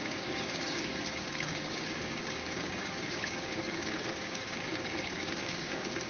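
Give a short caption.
Thin jets of water from a bronze horse-head wall fountain splashing steadily into its shallow basin.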